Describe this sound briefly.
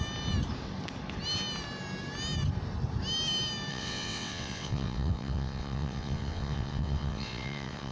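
Young tabby cat meowing repeatedly.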